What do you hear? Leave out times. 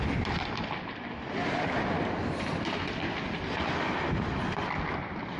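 Ice hockey skates scraping and carving across the ice.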